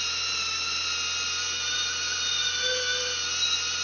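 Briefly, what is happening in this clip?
BetaFPV Aquila16 FPV quadcopter's motors and propellers whining steadily in flight. The pitch bends up and down with throttle.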